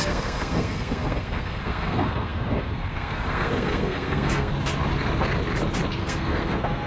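Motorcycle on the move: engine running under heavy wind rush on the microphone, with a steady engine note coming through from about halfway.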